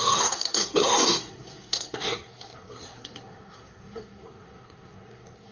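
Perforated metal spatula scraping and stirring poha around a metal kadhai, with several loud scrapes in the first couple of seconds. Only faint stirring follows.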